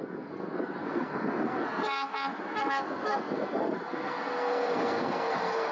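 A vehicle horn gives four short toots in quick succession, about two seconds in, over the rush of passing road traffic and wind. A steady hum from a passing vehicle follows near the end.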